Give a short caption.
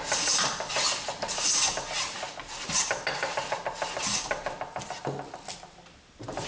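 Wooden side bead molding plane cutting a quarter-inch bead along a board's edge in quick repeated strokes, each a short scraping hiss as the iron takes a shaving.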